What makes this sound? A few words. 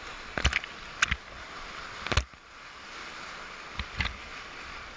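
river rapids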